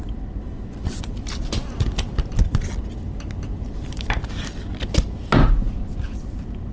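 A trading card being slipped into a plastic sleeve and a rigid plastic top loader: soft rustling and small plastic clicks, with a sharper click about five and a half seconds in.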